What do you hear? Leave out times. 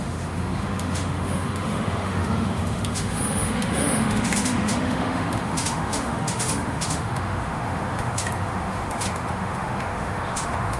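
Bird-bath fountain jet splashing water onto the bowl's stones: a steady trickle and splash with many small drips.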